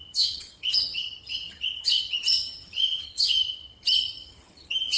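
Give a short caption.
Hungry nestling spiderhunters begging for food.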